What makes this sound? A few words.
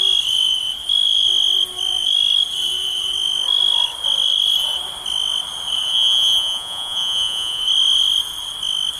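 cricket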